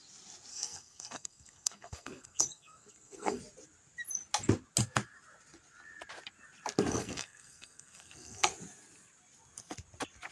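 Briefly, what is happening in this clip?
Irregular knocks, clicks and rustling from printed non-woven bags being handled and shifted about.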